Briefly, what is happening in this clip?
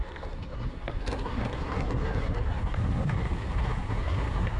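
Mountain bike rolling fast over a dirt trail, with wind rushing over the onboard microphone.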